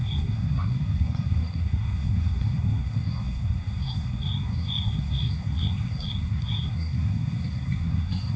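Crickets chirping, short chirps repeated at an even pace, over a steady low rumble. A few brief chirps of another kind come near the end.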